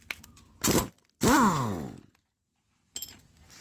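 A person's voice: a short vocal sound about a second in, then a loud groan that falls steadily in pitch and cuts off suddenly. A faint click comes near the start.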